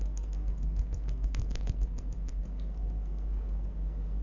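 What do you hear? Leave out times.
Hands massaging a wet face.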